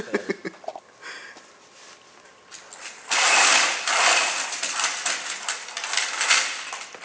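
Mecanum-wheel robot drivebase driving across carpet: its electric drive motors and gearboxes give a noisy mechanical whir full of small clicks. It starts about three seconds in and swells and eases as the robot moves.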